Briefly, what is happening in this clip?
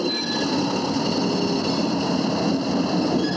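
Pair of diesel locomotives hauling a freight train past, engines running, with intermittent high-pitched squeal of steel wheels on the rails over steady rolling noise.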